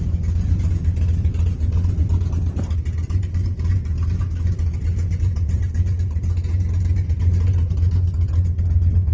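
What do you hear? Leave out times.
1970 Dodge Coronet R/T's 440 Six Pack V8 running at idle on its first start with a new starter, a deep steady note.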